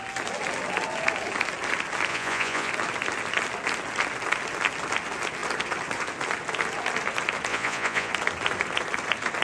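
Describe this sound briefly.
Audience applauding steadily and at length, with a few voices heard among the clapping.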